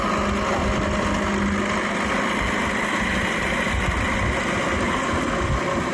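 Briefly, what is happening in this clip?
Diesel engine of an old Komatsu D31P crawler bulldozer running steadily as it pushes soil.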